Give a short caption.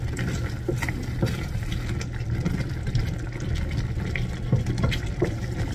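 Wooden spatula stirring a thick, creamy stew in a stainless steel skillet.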